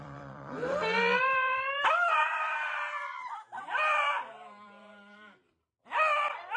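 Beagle howling: a long howl that rises in pitch and then holds, a shorter one about three and a half seconds in, and another starting near the end.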